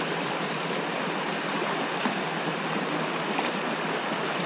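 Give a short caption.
Water of a shallow river riffle rushing steadily past an inflatable boat.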